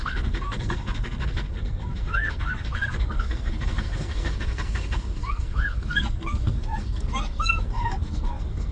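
Newborn puppies squeaking and whining in short rising-and-falling cries, coming in clusters and busiest in the second half, while the mother dog pants.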